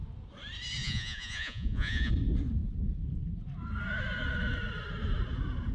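A horse whinnies three times, with a wavering first call, a short second and a long third call that slowly falls in pitch, over hoofbeats thudding in arena sand.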